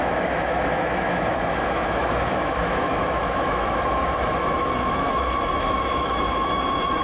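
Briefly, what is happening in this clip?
Hohhot Metro Line 2 subway train pulling into an underground station and braking to a stop.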